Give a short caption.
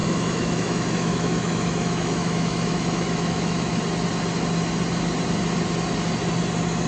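Ninja Foodi 5-in-1 indoor grill running on its high grill setting with the lid shut: its fan gives a steady, even hum over a rushing of air.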